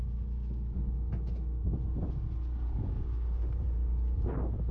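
A boat's engine running steadily, giving a constant low drone with a steady hum above it.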